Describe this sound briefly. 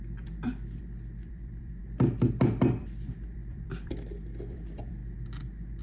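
Small kitchen sounds of making toast over a steady low hum. A quick run of four sharp knocks from a knife and jars.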